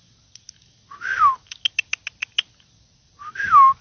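A person whistling and clicking to call puppies: two short slurred whistles, each rising slightly and then falling, about two seconds apart, with a quick run of about seven sharp tongue clicks between them.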